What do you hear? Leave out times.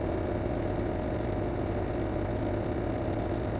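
A 50 W CO2 laser cutter running a job in MDF: a steady hum and whir of the machine and its fume extractor.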